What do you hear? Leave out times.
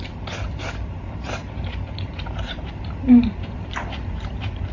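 Close-miked chewing of a mouthful of spicy stir-fried rice cakes and cabbage: a steady run of small wet mouth clicks.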